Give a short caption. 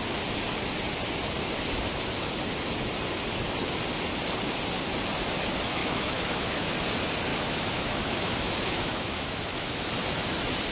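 Steady rush of fast-flowing stream water, an even, unbroken noise.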